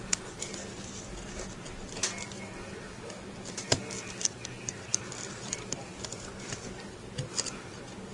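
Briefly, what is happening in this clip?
A Skookum Bushtool knife blade carving a dried goldenrod gall: faint, irregular little scrapes and clicks as the blade shaves and nicks the hard gall.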